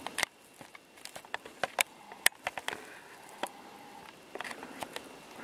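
Dry twigs and forest litter crackling underfoot: scattered sharp, irregular snaps and clicks.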